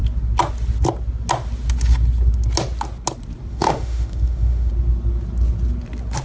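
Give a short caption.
Fingers squishing and pressing thick, glossy slime, giving a steady stream of sharp, irregular pops and clicks as pockets of air burst, over a low rumble.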